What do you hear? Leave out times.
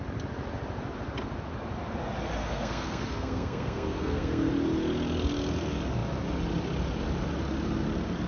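Motorcycle riding noise.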